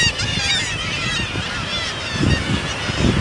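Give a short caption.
A colony of black-legged kittiwakes calling.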